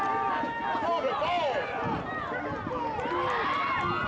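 Football crowd yelling and cheering during a play, many raised voices overlapping without a break.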